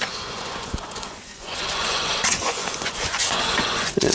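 Cardboard box and foam packing being handled: scattered light knocks and a sharp tap about two and a half seconds in, then a louder rubbing, scraping noise starting near the end.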